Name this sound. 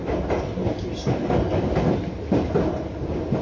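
train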